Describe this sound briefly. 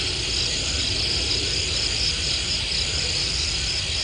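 Night chorus of crickets and other insects: a steady, high-pitched pulsing trill that holds unchanged throughout, over a low steady hum.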